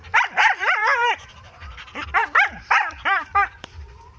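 Dog barking angrily in two quick bursts of several barks each, with a short pause between them.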